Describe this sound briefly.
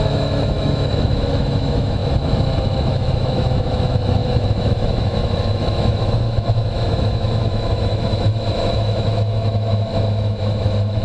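2017 Suzuki GSX-R1000R's inline-four engine running on the move.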